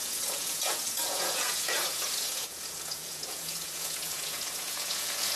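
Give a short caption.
Whole spices and sliced onion frying in oil in an aluminium pressure cooker, with scattered sharp crackles and taps of a metal spoon stirring against the pot.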